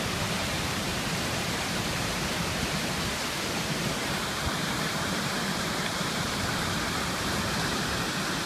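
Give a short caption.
Fountain water spilling in thin sheets down a stepped wall and over the edges of shallow pools: a steady, even rush of falling water.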